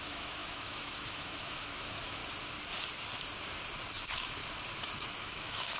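Steady high-pitched chorus of night insects. From about two and a half seconds in, a few sharp crackles from the wood fire in the fire pit.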